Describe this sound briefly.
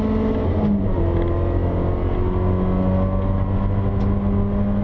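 Stock BMW E30 318is four-cylinder engine heard inside the cabin, pulling hard at speed. Its pitch climbs and drops several times with gear changes and corners.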